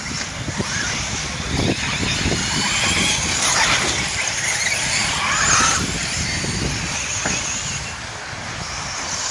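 Radio-controlled truggies racing round a dirt track, their motors whining up and down in pitch as the cars accelerate, brake and pass.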